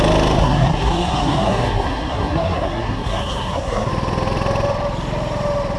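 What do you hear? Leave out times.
Go-kart engine running while the kart is driven through a series of corners, its pitch wavering down and back up a little with the throttle, over a steady low rumble.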